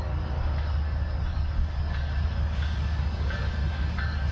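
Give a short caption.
Diesel freight locomotive approaching with a steady low engine rumble, sounding its multi-chime air horn in the grade-crossing pattern: two long blasts, a short one.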